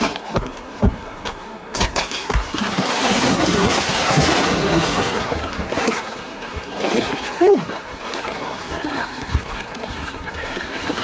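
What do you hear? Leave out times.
A person wading out through a shallow river.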